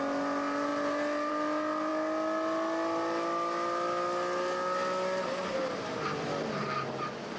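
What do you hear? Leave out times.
2005 BMW M3's S54 straight-six, with aftermarket headers and a custom Magnaflow rear section, running at full track pace.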